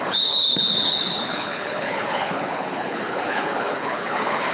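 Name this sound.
whistle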